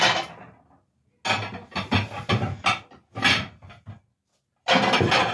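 Plates clinking and clattering as they are moved about in a kitchen cabinet, in several separate bursts of knocks.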